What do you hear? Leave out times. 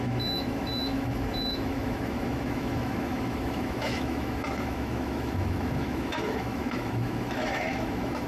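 Metal slotted spatula stirring a thick cream sauce in a non-stick frying pan, with scattered sharp clicks and knocks as it strikes and scrapes the pan, over a steady low hum.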